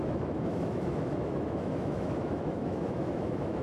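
Chicago 'L' elevated train running over the steel elevated structure, a steady noise with no break.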